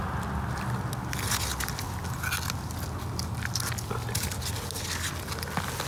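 Scissors snipping and crunching through a dead piglet's chest and ribs: scattered sharp crunching clicks, the sharpest about two and a half seconds in and a quick run of them near the end.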